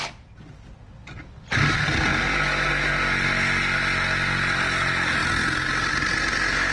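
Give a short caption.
Chinese-made cordless reciprocating saw cutting through 1.2 mm hollow square steel tube.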